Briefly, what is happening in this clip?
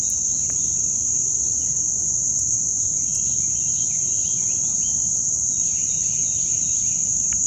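Crickets trilling in a steady, unbroken, high-pitched chorus.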